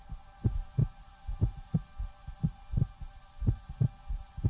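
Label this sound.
heartbeat sound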